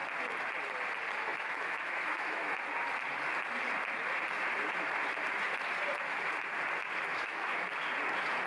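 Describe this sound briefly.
Audience applauding: many hands clapping in a dense, steady sound.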